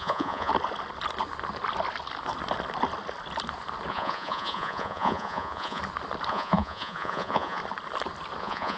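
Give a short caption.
Kayak paddling on open water.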